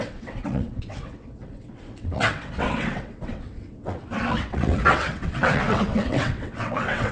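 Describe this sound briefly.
Two puppies play-fighting, growling and barking in short irregular bursts all through.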